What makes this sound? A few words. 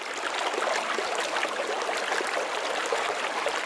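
stream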